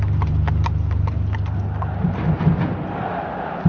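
Horse's hooves clip-clopping on a paved street as it pulls a carriage, a few strikes a second over a low steady rumble. About two seconds in, the hooves and rumble stop and a hazy background noise with a few dull thuds takes over.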